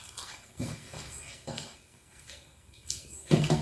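People drinking water in gulps, from a cupped hand and a steel tumbler: a few soft swallows, then a louder short throaty sound about three and a half seconds in.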